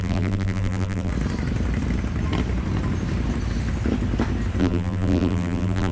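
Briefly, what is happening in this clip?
ATV and side-by-side engines running at low revs in a steady low rumble, with the nearest machine loudest.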